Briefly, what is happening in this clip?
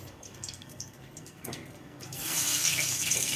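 Hot oil with mustard-seed tempering sizzling in a kadhai.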